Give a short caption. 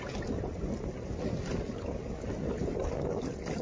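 Wind buffeting the microphone in gusts, over choppy water splashing against a Hobie Adventure Island sailing kayak under way.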